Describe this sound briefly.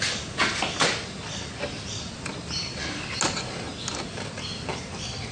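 Scattered clicks and knocks of hands working with metal hose fittings and tools on a car while fitting a clutch hydraulic line.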